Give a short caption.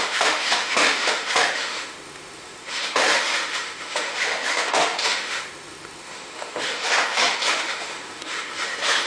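Sony Aibo ERS-210 robot dog walking.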